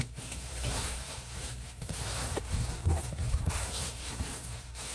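Soft rustling of a wool ponte knit fabric being handled and shifted on a table, with a few soft low thumps, the loudest about three seconds in.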